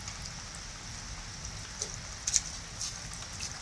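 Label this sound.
rain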